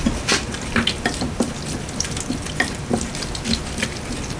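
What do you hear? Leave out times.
Wooden spoon stirring cream into fried onions in a ceramic bowl.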